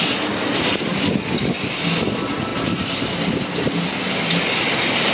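Motor-driven street chestnut roaster running, its drum turning chestnuts through hot black pebbles with a steady, dense rattle and rumble.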